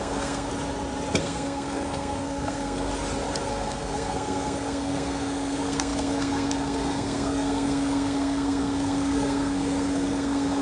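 Induction gold-melting machine running with a steady electrical hum that swells about halfway through. A single light knock comes about a second in.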